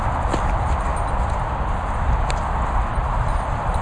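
Footsteps on grass with a steady rustling hiss and low rumble, the sound of a handheld recorder being carried by someone walking.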